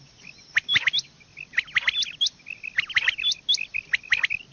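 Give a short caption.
Rain quail calling: runs of sharp, quickly repeated notes, broken by short pauses, with a faint steady high buzz behind parts of it.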